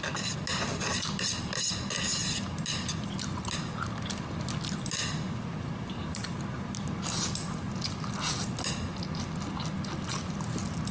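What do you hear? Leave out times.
A woman chewing and slurping spicy vermicelli noodles, close-miked: scattered wet mouth clicks.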